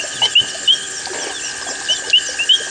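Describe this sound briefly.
Night-time chorus at a waterhole: many short, high chirps in quick irregular succession over a steady high drone. A few brief, lower rushing sounds come through now and then.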